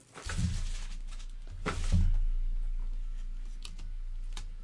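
Trading cards being handled at a table: two low thumps, about half a second and two seconds in, each followed by a slowly fading low hum, then a few small sharp clicks.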